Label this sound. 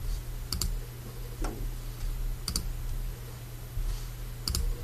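computer mouse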